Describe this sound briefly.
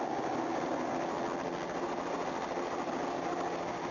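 Bell 206 JetRanger helicopter's turboshaft engine and main rotor running at close range as it lifts off and climbs away, a loud, steady helicopter sound.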